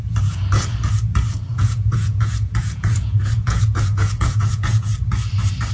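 Flat paintbrush scrubbing acrylic paint onto a canvas in quick crisscross X strokes, about four or five brush strokes a second, over a low steady hum.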